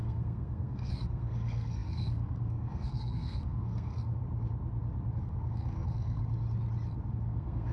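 Steady low drone of a boat's engine running, with irregular rasping bursts from a spinning reel being cranked to bring in a hooked fish.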